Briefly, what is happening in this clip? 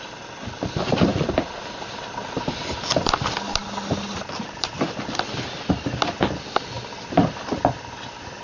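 Two kittens play-fighting on a carpet around a pair of felt boots: soft pattering and scuffling of paws.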